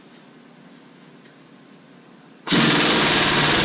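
Pneumatic impact wrench hammering as it turns the screw of a ball joint press, pressing a new wheel stud into the wheel hub. It starts suddenly about two-thirds of the way in and keeps going.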